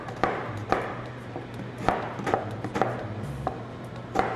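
Chef's knife chopping an onion on a plastic cutting board: sharp knocks of the blade hitting the board, unevenly spaced about every half second.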